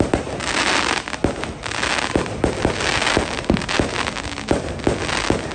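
Aerial fireworks display: a quick, irregular string of sharp bangs from bursting shells, several a second, with crackling hiss from the sparks between them.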